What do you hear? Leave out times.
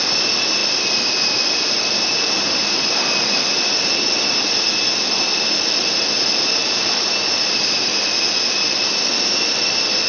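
GWS Mini Dragonfly radio-controlled micro helicopter in flight: its electric motor and rotor make a steady high-pitched whine over a rushing hiss, wavering only slightly in pitch as the throttle changes.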